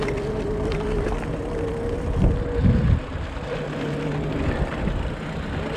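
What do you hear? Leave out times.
Electric bike motor whining at a steady pitch over the rumble of tyres on a dirt trail and wind on the chest-mounted microphone.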